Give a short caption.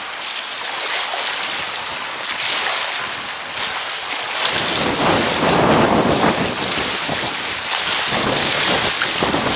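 Strong wind buffeting the microphone over waves washing against the river bank. The gusts swell and fade.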